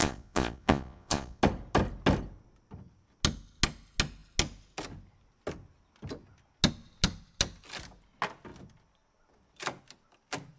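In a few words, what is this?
hammer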